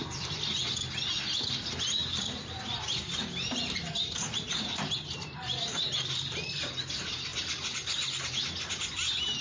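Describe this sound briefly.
Small aviary finches chirping: a continuous stream of short, high chirps from several birds calling over one another.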